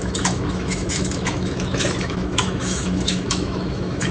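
People eating noodles with chopsticks: short, irregular wet slurps and mouth smacks over a low steady hum.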